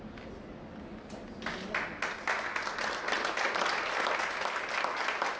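Crowd applause breaking out about one and a half seconds in and continuing, many hands clapping, over a low steady background.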